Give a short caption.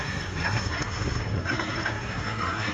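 Freight train shunting slowly, with the diesel locomotive's steady low engine hum and the wagons rolling.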